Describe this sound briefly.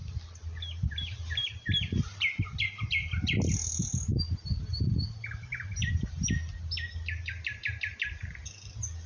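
Songbirds singing in a garden: a steady run of quick high trills and short whistled phrases. Under them is a low rumble with scattered low thumps.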